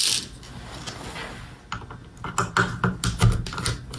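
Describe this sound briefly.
Small screwdriver working the heatsink screws on a laptop motherboard: irregular clusters of light clicks, ticks and taps of the tool and screws on metal and board, with short pauses between.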